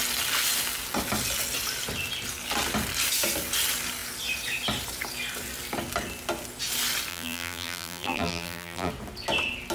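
Sweet and sour sauce of tomato and pineapple tidbits sizzling in a stainless steel frying pan, stirred with a spatula that scrapes and clicks against the pan many times.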